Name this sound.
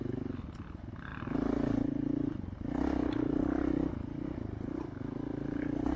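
dirt bike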